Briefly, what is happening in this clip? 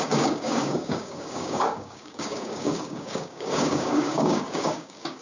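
Cardboard box and plastic wrapping rustling, scraping and knocking as a boxed cordless stick vacuum is pulled out of its packaging.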